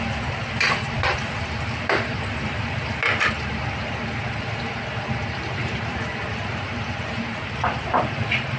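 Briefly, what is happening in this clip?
Chopped onion and minced garlic sizzling in oil in a metal wok, a steady frying hiss.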